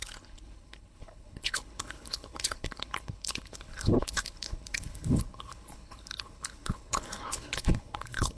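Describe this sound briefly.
Gum chewing and wet mouth sounds right against a handheld recorder's microphone: irregular sticky clicks and smacks.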